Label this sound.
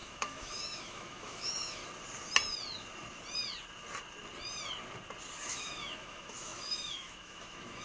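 animal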